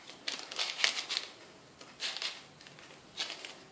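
Hand-held whisk and silicone spatula handled over a glass mixing bowl of batter and flour, making short rustling and clicking noises in three brief bursts.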